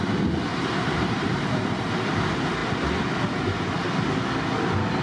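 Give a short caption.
Wind buffeting the microphone, a steady rushing noise with irregular low thuds, over outdoor city noise as a commuter train runs past on an elevated railway line.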